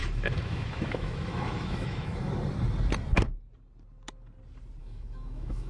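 Movement and handling noise inside a car, then a car door shutting with one loud thud about three seconds in. After that it is quieter, with a single light tick and a low hum growing louder until the sound cuts off.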